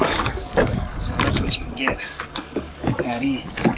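Small waves slapping and sloshing against the hull of a jet ski drifting on open sea, in short irregular splashes, with a man's brief wordless vocal sounds.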